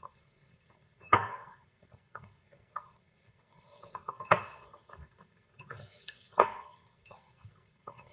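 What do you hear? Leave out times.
Hands kneading and squeezing raw spiced mince in a ceramic bowl. There are wet squelches and slaps of meat against the bowl.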